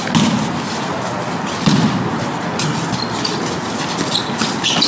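Two loud thuds of a basketball striking hard, about a second and a half apart, over smaller scuffs and clicks from players' shoes on the court.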